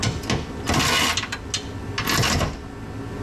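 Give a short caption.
Power tool running in two bursts while removing bolts.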